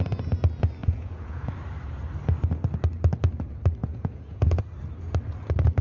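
Aerial fireworks going off: low booms of bursting shells under a dense run of sharp crackles and pops, thickest from about four and a half seconds in.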